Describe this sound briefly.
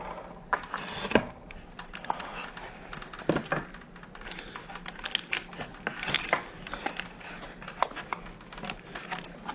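A draw knife peeling bark off a small log: repeated rough scraping strokes of the blade along the wood, with sharp knocks in between.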